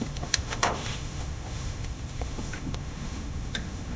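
Hand tools clicking and scraping on the metal fittings and lines of a truck's power steering hose as it is worked loose, over a steady low shop hum; one sharper click about half a second in, followed by a short scrape.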